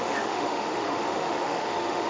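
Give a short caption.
Heavy rain falling on a car's roof and windshield, heard from inside the cabin as a loud, steady noise.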